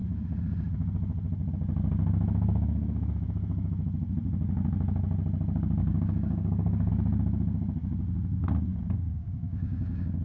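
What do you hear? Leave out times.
Harley-Davidson Dyna Low Rider S's air-cooled V-twin engine running at low speed, a steady deep rumble that swells with the throttle a few times. A few brief sharp clicks cut through it.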